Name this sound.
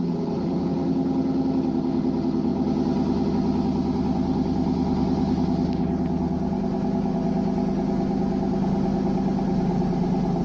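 truck engine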